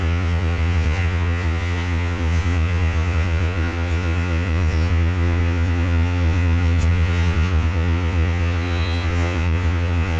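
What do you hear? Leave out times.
Truck diesel engine and road noise heard from inside the cab while cruising along a highway: a steady low drone.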